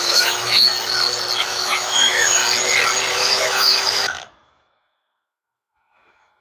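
Corded angle grinder with a shaping disc grinding into wet wood: a steady motor whine over a gritty rasping. It cuts off suddenly about four seconds in.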